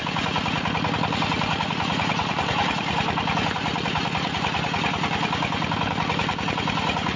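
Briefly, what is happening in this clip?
Diesel-driven circular sawmill running steadily while its blade rips lengthwise through a teak log, sawing it into boards.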